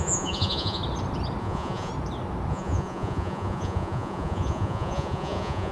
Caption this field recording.
The Poplars High Street Causey Street Linden Road, Cars bikes, and groups of schoolchildren pass, Rooftop woodpigeons chase, nod/bow, and tip in early courtship moves, Stained glass porch windows, soft blues and greys, A fan of dead ivy still clings, above the door of a front wall